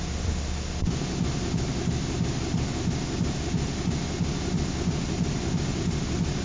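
Dropped-out audio track of an old VHS recording: a faint low hum with a steady low ticking, about three ticks a second, that starts about a second in. A louder pop and thump comes near the end, as the tape glitches at an edit.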